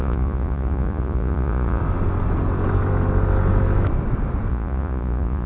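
Yamaha scooter running at a steady cruise, its engine hum mixed with wind and road rumble on the microphone. The low hum eases off about three and a half seconds in.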